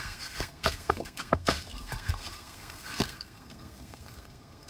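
Hands scooping and tossing dry breadcrumbs in a stainless steel bowl: crumbs rustling and pattering onto the metal, with a number of sharp taps. It dies down after about three seconds.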